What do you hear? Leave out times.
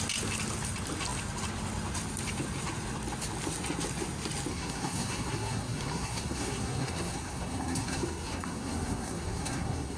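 Plastic wheels of a full four-wheeled Thetford Smart Tote 2 portable RV waste tank rolling over dry leaf litter and mulch, with footsteps, making a steady rumbling crunch.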